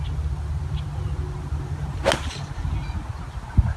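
A long iron striking a golf ball off the tee: one crisp, sharp strike a little past halfway through, over a low steady rumble.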